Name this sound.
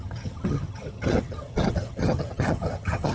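knife on paper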